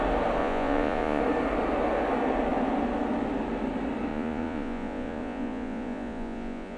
schuettbuergermillen, train tunnel
a second recording at the same place. This time a train comes from the other side of the mountain tunnel - hooting a signal - passing by.
Eine zweite Aufnahme am selben Platz. Diesmal kommt ein Zug von der anderen Seite des Bergtunnels - ein Signal ertönt - er fährt vorei.
Un deuxième enregistrement au même endroit. Cette fois, un train arrive depuis l’autre côté du tunnel sous la colline – klaxonne – passe.
Project - Klangraum Our - topographic field recordings, sound objects and social ambiences
Kiischpelt, Luxembourg, 3 August 2011